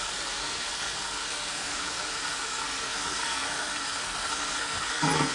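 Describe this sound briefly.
Steam locomotives at close range.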